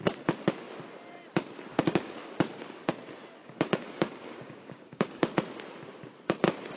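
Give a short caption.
A fireworks display going off: a rapid, irregular series of sharp pops and bangs from launching and bursting shells.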